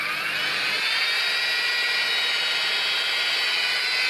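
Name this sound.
buffing wheel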